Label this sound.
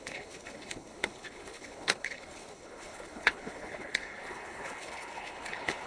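outdoor ambience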